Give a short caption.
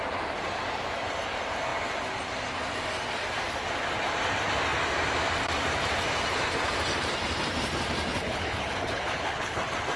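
A pair of Class 56 diesel-electric locomotives, with Ruston-Paxman V16 engines, hauling a coal train past.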